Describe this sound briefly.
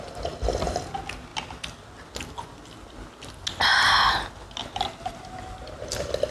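Close-up mouth sounds of people chewing pizza: small wet clicks and smacks.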